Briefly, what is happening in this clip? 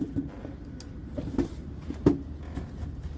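A bulldog shoving and biting at a cardboard box on the floor: irregular scrapes, crunches and bumps of cardboard.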